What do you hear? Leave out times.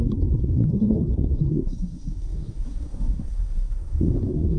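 Scuba diver breathing through a regulator underwater: a thin hiss on each inhale.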